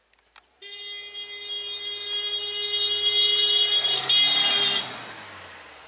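A vehicle horn sounded in one long blast of about four seconds, starting suddenly about half a second in and cutting off. Under it a vehicle's engine runs, its pitch rising and then falling.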